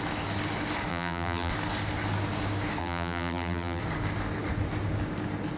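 Steady rumbling and rattling with a constant low hum: a newly built bulk carrier's hull sliding down the launching ways.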